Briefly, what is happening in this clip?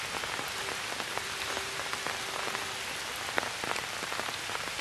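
Steady rain falling, a constant hiss dotted with many sharp ticks of nearby drops striking.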